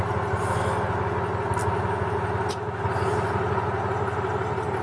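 Ford 140-horsepower six-cylinder diesel running steadily, heard through the steel hull from inside a cabin as an even hum. A couple of faint ticks sound over it.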